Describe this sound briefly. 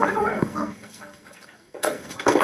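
Metal clamps being handled and screwed tight: a run of sharp clicks, ticks and light clatters.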